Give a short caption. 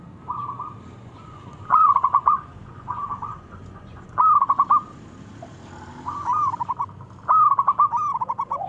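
Zebra dove (perkutut) cooing.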